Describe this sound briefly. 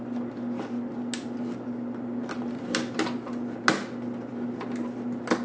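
Plastic snap clips of a Dell XPS M1210 display bezel clicking and cracking loose as the bezel is pried off the screen assembly by hand: irregular sharp clicks, some louder than others, over a steady low hum.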